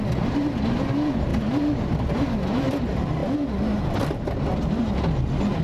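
Rally car engine heard from inside the cabin, its revs rising and falling quickly, about one and a half times a second, as the throttle is worked through a tight junction on a loose dirt stage, over a steady rumble of tyres and gravel. A sharp knock comes about four seconds in.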